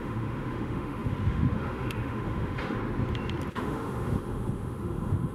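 Steady low engine rumble of an idling vehicle, with a faint constant high whine and a few light clicks in the middle.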